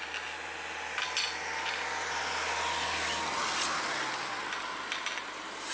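Car engine running steadily, heard from inside the car, with rubbing and handling noise; the low engine note drops about four seconds in.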